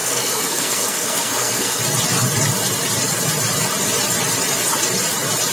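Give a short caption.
Heavy rain falling steadily in a windy storm, an even hiss, with gusts of wind adding a low rumble now and then, strongest late on.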